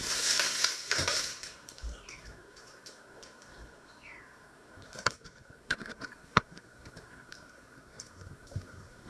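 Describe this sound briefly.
Kitchen handling noises: rustling in two stretches.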